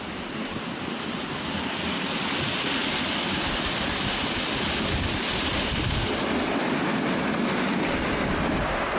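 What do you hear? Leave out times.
Waterfall rushing through a narrow rock gorge.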